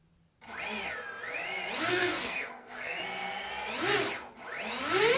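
Twin brushless drone motors spinning the boat's three-blade air propellers under radio-control throttle, a whine that rises and falls in pitch three times as the throttle is pushed and eased. It starts under half a second in, after a short silence.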